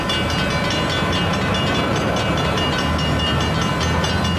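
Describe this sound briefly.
CSX GP39-2 diesel-electric locomotive, with its turbocharged EMD engine running, passing with a single car.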